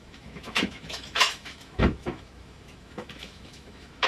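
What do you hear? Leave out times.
Octagonal electrical box being handled and pushed up into a hole cut in a drywall ceiling: scattered light clicks and knocks.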